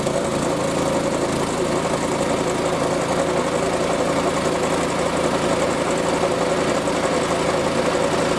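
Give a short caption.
Hyundai HYSC210 scarifier's petrol engine pull-started warm.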